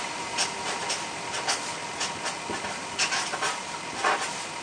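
Felt-tip marker writing letters on paper: faint, short scratchy strokes in an irregular run.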